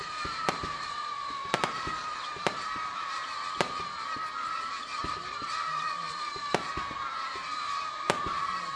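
Fireworks display: shells bursting in sharp bangs, about seven in all at irregular intervals, mostly a second or so apart with a longer gap in the middle. A steady high tone runs underneath throughout.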